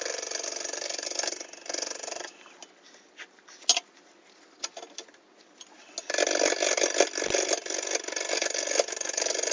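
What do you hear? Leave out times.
A 5/8-inch bowl gouge roughing a large, out-of-balance green black walnut blank on a slow-turning wood lathe: an interrupted cut as the gouge knocks off the corners of the blank.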